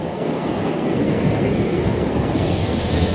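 Sea surf breaking and washing over shoreline rocks, a steady rushing of water that grows a little hissier near the end.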